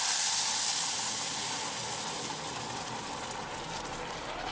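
Boiling water poured into a very hot saucepan of dry-toasted brown rice, hissing and boiling up violently as it hits the hot pan. The hiss starts suddenly, loudest at first, then eases slowly.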